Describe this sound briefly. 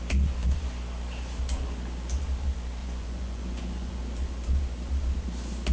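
Computer keyboard keys tapped in scattered single strokes and short runs with pauses between, over a steady low hum.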